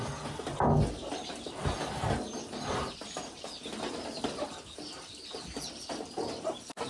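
A wooden plank being handled on a wooden bench, with a loud knock about half a second in, smaller knocks and scraping after it, and another knock near the end.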